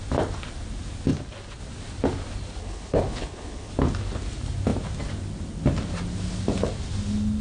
Walking quietly with rubber shoes on a hard floor.